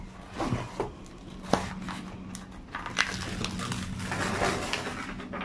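Diamond-painting canvas and its protective plastic film rustling and crinkling as hands lift and smooth them, in short irregular bursts that grow busier and louder in the second half.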